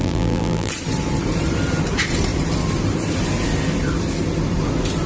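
Steady mechanical noise of bakery oven machinery running, with a faint high whine over it and a few short knocks.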